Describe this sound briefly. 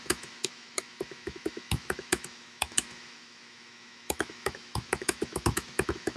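Typing on a computer keyboard.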